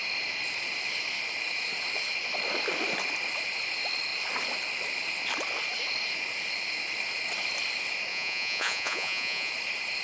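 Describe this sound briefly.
Night insect chorus: a steady high-pitched drone.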